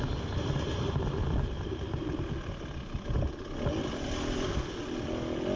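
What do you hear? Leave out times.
Husqvarna TE300 two-stroke enduro motorcycle engine running while ridden on a dirt trail, the revs rising and falling with the throttle.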